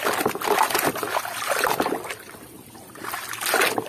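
Muddy water sloshing and splashing in a tub as a toy crawler crane is swished through it by hand to wash off the mud. It comes in irregular splashes, loudest in the first second and again near the end, quieter in between.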